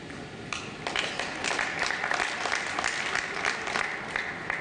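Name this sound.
applause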